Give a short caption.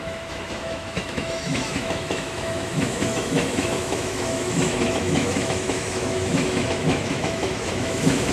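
Seibu 2000 series electric train passing over the level crossing, its wheels clacking on the rail joints.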